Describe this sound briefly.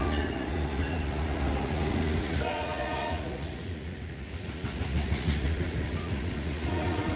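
Union Pacific freight train passing through.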